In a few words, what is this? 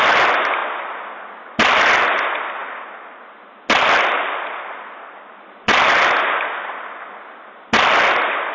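revolver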